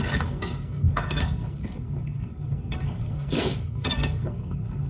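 Forks clinking and scraping against plates as people eat, a few scattered short clicks, with a brief napkin rustle about three and a half seconds in. A low steady hum sits underneath.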